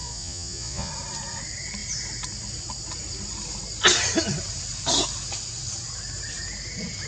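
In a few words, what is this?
monkey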